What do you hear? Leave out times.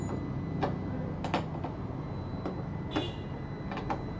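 Metal hold-down clamps on a CNC router table clicking and clanking as they are loosened and taken off a carved wooden panel, over a steady hum with a faint high whine.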